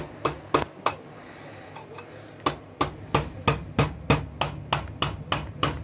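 Ball-peen hammer tapping 3D-printed V-slot covers into the aluminium extrusion slot of an Ender 3 printer frame: a run of sharp light strikes, about three to four a second, with a pause of about a second and a half near the middle. The covers were printed oversized at 105% scale, so they have to be driven in rather than slid in.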